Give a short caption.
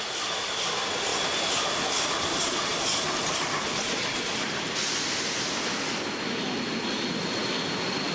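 Steam-hauled passenger train with a 141 R locomotive rolling through a station.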